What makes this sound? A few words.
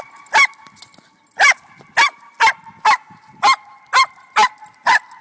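dog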